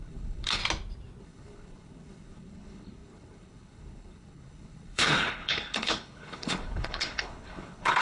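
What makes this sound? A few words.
rifle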